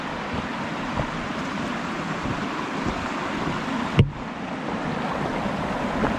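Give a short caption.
Rocky mountain creek rushing over boulders.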